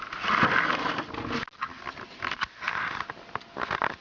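Felt-tip marker scribbling on a sheet of aluminium foil, the foil crackling under it: a dense scratching for about a second and a half, then a run of short scratches and sharp clicks.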